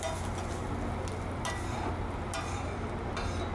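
Metal spatula scraping and tapping on a flat iron griddle as mushrooms and vegetables are stirred and fried, with sharp scrapes about once a second over a steady sizzle.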